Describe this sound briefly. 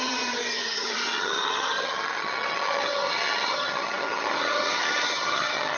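A power saw cutting wood, its motor pitch dipping and recovering under load.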